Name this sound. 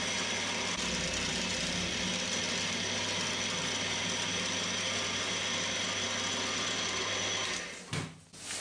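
milling machine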